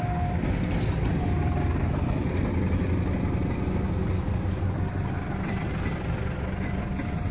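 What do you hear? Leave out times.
Diesel-hauled passenger train passing at the level crossing.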